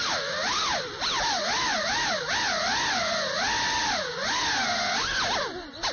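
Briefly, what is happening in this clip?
GEPRC Cinelog 35 cinewhoop's brushless motors and ducted propellers whining, the pitch swooping up and down rapidly with the throttle.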